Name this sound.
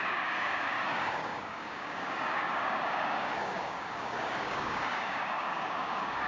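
siren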